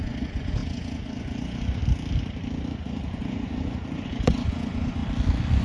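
Wind noise on the microphone, with the faint high whine of a distant electric RC airplane's motor and propeller growing in the second half. One sharp click comes about halfway through.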